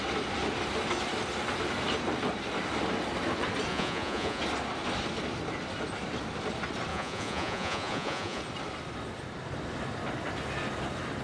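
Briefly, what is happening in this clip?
Komatsu PC1250SP hydraulic excavator working under load: its diesel engine runs while rock clatters in the bucket and spills into the steel bed of a Cat 777F haul truck.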